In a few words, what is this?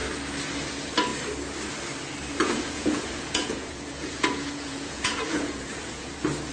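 stirring pot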